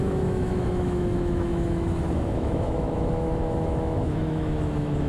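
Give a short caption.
Kawasaki ZX-10R inline-four through a loud aftermarket exhaust, heard from the rider's seat: it accelerates through the gears with quick, clipped quickshifter upshifts.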